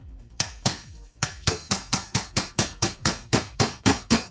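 Small brass-headed hammer tapping a thin pin punch to drive a retaining pin out of an airsoft rifle's barrel assembly. Two single taps, then a quick, even run of sharp taps at about four or five a second.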